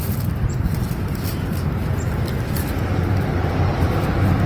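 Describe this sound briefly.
Outdoor street ambience.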